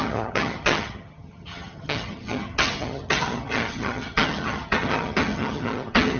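Writing being done by hand: a quick series of short, irregular strokes, roughly two or three a second.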